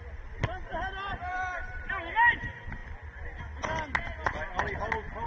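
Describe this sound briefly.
Small-sided football match sound: players' distant calls and shouts.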